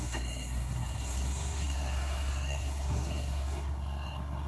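Forklift engine running with a steady low drone while its warning beeper sounds short, high, evenly spaced beeps, about three every two seconds.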